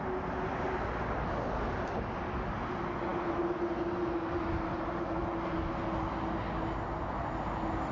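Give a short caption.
Lorries and cars passing on a motorway: a steady rush of tyre and engine noise.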